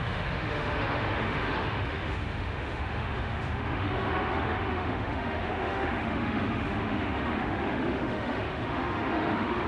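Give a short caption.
Antonov An-178's two Progress D-436 turbofan engines at full takeoff power: a loud, steady jet roar as the transport lifts off and climbs away.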